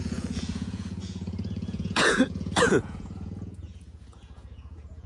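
A vehicle engine idling with an even low hum that drops in level about three and a half seconds in. Two loud coughs, about half a second apart, come a little over one and a half seconds in.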